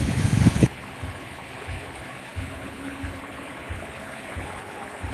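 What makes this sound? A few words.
wind noise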